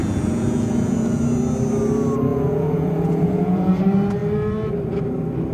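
Electric drive motor and inverter of a Honda Step WGN e:HEV (second-generation i-MMD) whining in EV mode with the engine off as the van slows to a crawl. Several tones fall in pitch, and a high inverter tone cuts off suddenly about two seconds in. It is heard from inside the engine bay, over a low rumble of road noise.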